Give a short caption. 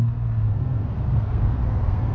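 Car engine and road noise while driving.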